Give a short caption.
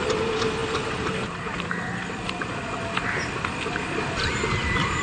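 Outdoor ambience: a steady background hiss with many light, irregular clicks and ticks and a few short high whistles.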